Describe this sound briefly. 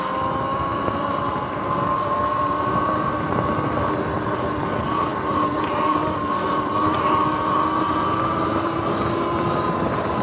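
Electric dirt bike under way: a motor whine of several steady tones that rise and fall gently with speed, over a rough, broad rumble.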